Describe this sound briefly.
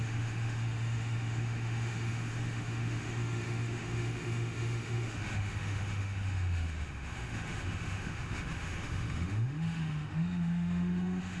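A car driving at highway speed, engine and road noise picked up outside the body.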